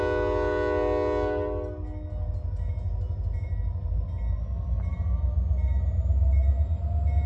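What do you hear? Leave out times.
Paducah & Louisville Railway diesel locomotive moving out: a deep, pulsing engine rumble.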